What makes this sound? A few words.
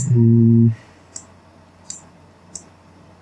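computer mouse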